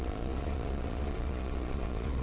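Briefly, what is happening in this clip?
Motorcycle engine running under way.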